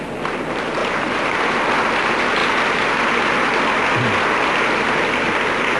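Audience applauding, swelling about half a second in and dying down near the end.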